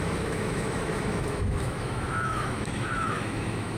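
A low thump, then a bird cawing twice, about a second apart.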